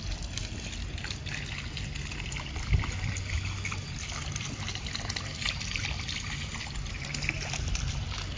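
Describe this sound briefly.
Water trickling steadily.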